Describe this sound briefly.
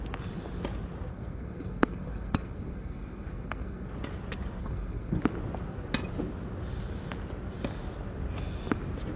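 Tennis rally on a hard court.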